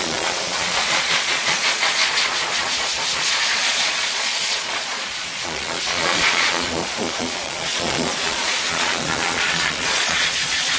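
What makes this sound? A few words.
blow dryer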